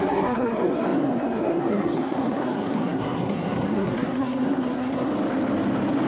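A pack of race trucks running together at racing speed, their engines blending into one loud, continuous drone. The engine note falls over the first second or two, then holds fairly steady.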